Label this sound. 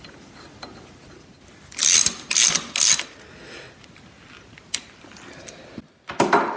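ratchet wrench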